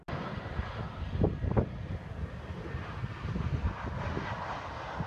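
Jet engines of an Air Berlin Airbus A320-family airliner on final approach, a steady rushing jet noise that starts suddenly under half a second in. Wind buffets the microphone in low rumbles throughout, with two sharp gusts about one and a half seconds in.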